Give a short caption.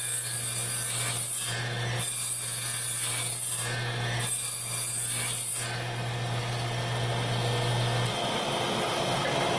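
Radial arm saw cutting a hand-hold recess into a pine board.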